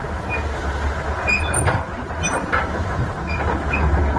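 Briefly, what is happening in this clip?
Caterpillar excavator's diesel engine idling with a steady low rumble, mixed with small waves washing onto the shore.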